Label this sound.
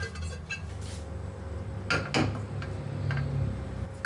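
pouring water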